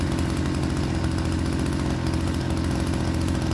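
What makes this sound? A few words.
brush cutter engine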